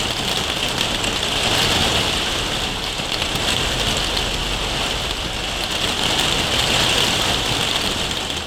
Caen, France - Rain
Normandy rain recorded under a plastic roof with Zoom H6
26 April, 15:33